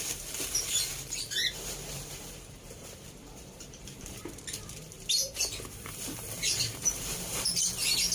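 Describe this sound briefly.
Yellow millet seed pouring from a plastic bag onto a heap of grain in a plastic basin: the seeds pattering down as a steady hiss, with the bag crinkling in short bursts again and again.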